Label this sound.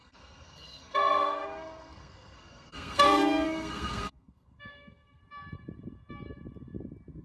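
train horn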